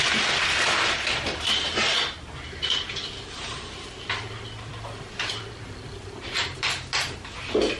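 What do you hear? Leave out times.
Handling of a ring light and its black metal tripod light stand.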